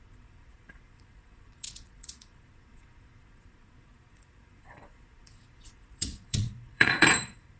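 Boiled crab legs being cracked and broken apart by hand: two sharp shell cracks, a few small ticks, then, near the end, two louder knocks and a short clatter with a brief metallic ring against the steel plate.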